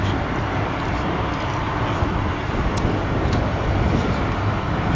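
Boeing P-8 Poseidon jet airliner-type patrol aircraft flying past, its two CFM56 turbofan engines giving a steady rumbling jet noise that grows a little louder toward the end.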